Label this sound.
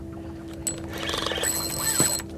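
fishing reel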